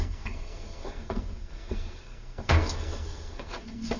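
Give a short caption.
Scattered light knocks and clunks from hands working behind a washing machine, among its hoses and fittings.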